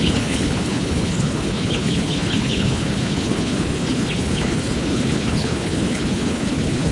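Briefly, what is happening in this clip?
Steady rushing of a river.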